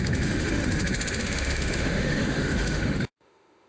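Small fishing boat's engine running with a steady, rapid knocking beat. It cuts off abruptly about three seconds in, leaving a faint hiss.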